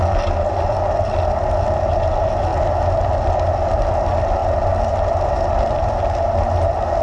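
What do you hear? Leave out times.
Bicycle riding along a paved bike lane: steady tyre and drivetrain hum with a low rumble of wind on the camera microphone.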